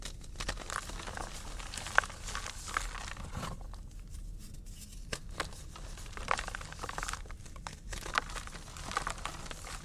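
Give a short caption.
Thin slabs of gym chalk crushed and crumbled by hand: dry, crunching breakage in bursts with short pauses between them and a few sharper snaps.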